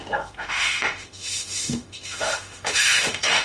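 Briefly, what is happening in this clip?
Card and paper rustling and scraping as a paper photo frame is handled and its folded corner flaps are pressed and rubbed down with a bone folder. It comes as a series of short strokes.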